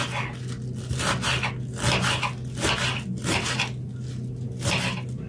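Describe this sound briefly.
Napa cabbage leaves being cut with a kitchen knife on a wooden board.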